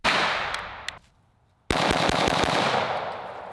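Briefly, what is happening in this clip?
A splash.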